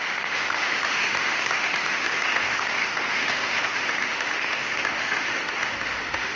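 Audience applause, many hands clapping together. It swells in quickly, holds steady, eases slightly, then cuts off abruptly near the end.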